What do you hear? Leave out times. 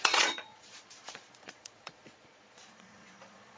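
Kitchenware clattering.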